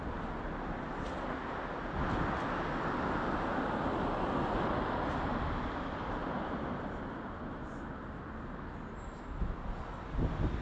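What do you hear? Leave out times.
City street traffic with the low rumble of a passing streetcar, swelling and fading several times as vehicles go by.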